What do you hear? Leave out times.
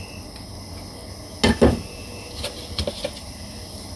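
Light clicks and taps of a screwdriver and steel transmission parts being handled on a wooden workbench.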